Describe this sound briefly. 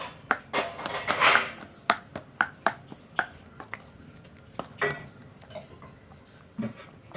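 Steel spoon stirring wet chickpea masala in a stainless steel bowl, clinking and scraping against the bowl many times.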